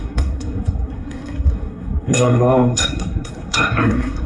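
Plates and utensils clinking and clattering in a run of short sharp clicks, with one louder ringing clink near the end. A person makes a short vocal sound a little over two seconds in.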